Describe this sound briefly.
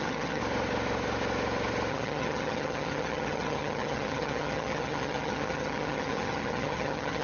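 Diesel engine of a railway rotary snowplow running steadily.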